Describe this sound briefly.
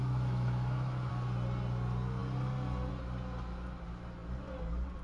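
An engine running close by with a steady low drone, the racket that is being complained about.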